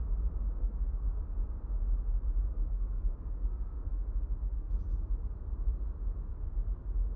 ratingen/ düsseldorf, wald nahe flughafen, an bahn
flugzeugstart resonanzen im wald hinter flugfeld, nah bahnlinie, nachmittags
soundmap nrw:
social ambiences/ listen to the people - in & outdoor nearfield recordings